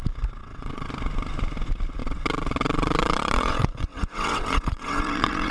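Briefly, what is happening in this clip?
Kawasaki KX450F four-stroke motocross engine, heard close from the rear fender, revving up and down again and again as it is ridden around the track. Wind buffeting and the clatter of bumps run under it.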